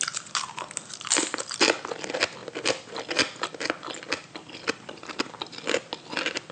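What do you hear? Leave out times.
Close-miked eating: biting and chewing a toasted sub roll and crunchy potato chips.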